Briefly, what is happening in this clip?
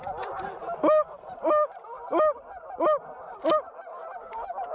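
A large flock of geese honking in a dense, continuous chorus.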